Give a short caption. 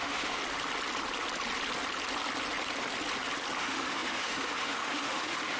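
River water flowing steadily, an even rushing sound that never breaks or changes.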